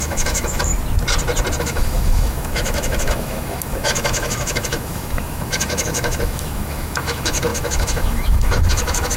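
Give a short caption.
A scratch-off lottery ticket being scratched: quick, irregular scraping strokes with short pauses between them, and a few soft knocks.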